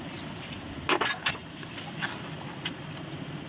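Kitchenware clinking against a glass dessert bowl: one sharp clink about a second in, then a few fainter ticks, over a steady low background hum.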